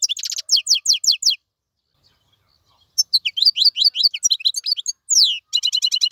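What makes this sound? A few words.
goldfinch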